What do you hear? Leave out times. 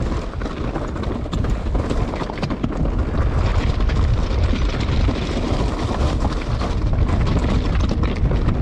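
Mountain bike riding down a loose slate and scree track: tyres crunching over stones and the bike rattling in a continuous dense clatter, heard from a camera on the handlebars, with a strong low rumble.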